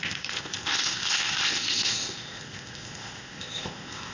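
White paper sandwich wrapper crinkling and rustling as the sandwich is held and bitten into, a quick run of crisp rustles for about two seconds that then dies down.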